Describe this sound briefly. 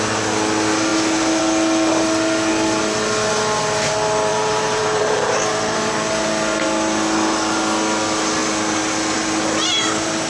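Grey tabby domestic cat meowing.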